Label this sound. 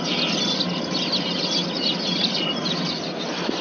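engine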